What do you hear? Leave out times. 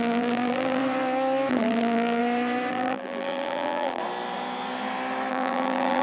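Rally car engine working hard, its pitch repeatedly climbing and dropping back through the gears as it brakes and accelerates.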